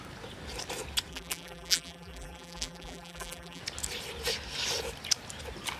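A person eating cooked snails with chopsticks: wet chewing and slurping mouth sounds with many short, sharp clicks.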